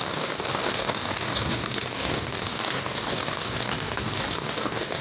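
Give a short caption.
Hail drumming on a camper's roof and walls: a dense, steady clatter of many small impacts from hailstones the uploader calls golf ball sized.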